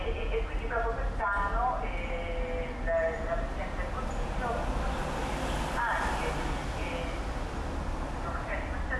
Trapani Train Station, radio talk in the loudspeakers from the station.